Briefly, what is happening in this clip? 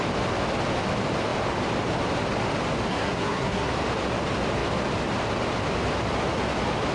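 Steady, even hiss of room background noise with no distinct sounds.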